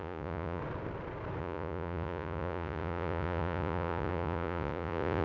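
Airship engines droning steadily overhead through old film-soundtrack hiss, slowly growing louder.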